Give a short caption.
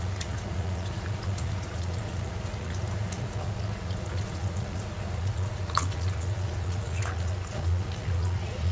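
Gloved hand mixing marinated chicken pieces with potato starch in a stainless steel bowl: faint wet squelches and small clicks. A steady low hum runs underneath.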